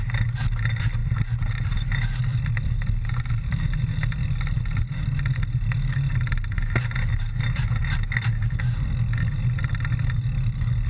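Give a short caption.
Mountain bike riding down a rough trail: a steady, loud rumble of wind and tyre noise with scattered knocks and rattles.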